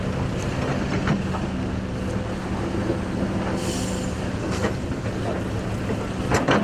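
Excavator's diesel engine running steadily as its bucket digs into the earth, with a brief hiss about three and a half seconds in and a quick series of knocks and scrapes near the end.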